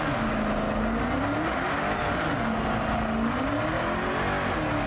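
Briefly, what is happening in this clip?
A car drifting.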